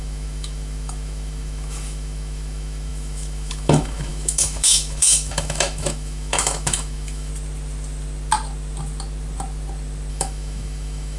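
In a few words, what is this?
handling noise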